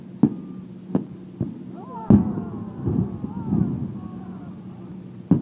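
Aerial fireworks shells bursting: six sharp bangs at uneven spacing, the loudest about two seconds in.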